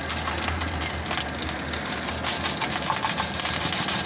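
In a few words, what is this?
frying pan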